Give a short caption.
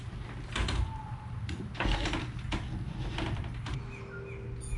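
Rubber spline being pressed into a screen frame's channel with a spline roller tool: irregular clicks, knocks and light creaks, over a steady low hum.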